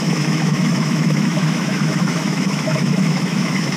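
Steady rush of hot spring water flowing in a stone pool, even and unbroken.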